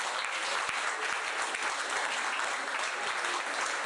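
Audience applauding, a steady even clapping of many hands.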